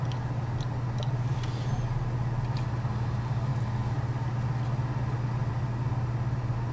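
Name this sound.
room hum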